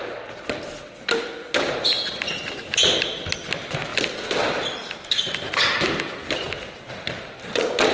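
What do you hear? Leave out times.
A squash rally: a quick, uneven string of sharp hits as the ball strikes rackets and the walls of the enclosed court, with short high squeaks of shoes on the wooden court floor between them.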